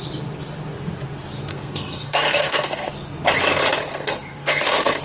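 Miyako electric hand mixer running with a harsh, grating gear noise that comes in uneven spurts from about two seconds in, after a low hum. The rough sound and uneven turning are typical of a broken or worn drive gear.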